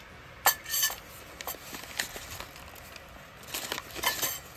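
Brown paper food wrapping being unfolded by hand, crinkling, with several light clinks of ceramic plates and a spoon. The sharpest clinks come about a second in.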